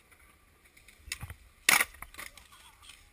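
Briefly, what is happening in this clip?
Skateboards clacking on concrete.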